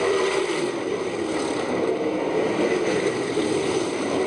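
Several sprint car engines running hard together at race speed, a loud steady din with engine notes wavering up and down as the cars pass.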